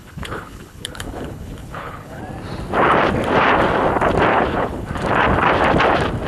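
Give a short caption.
Mountain bike ridden fast downhill on a forest dirt singletrack: tyres on dirt and leaves, with the bike rattling over bumps and wind buffeting the helmet-camera mic.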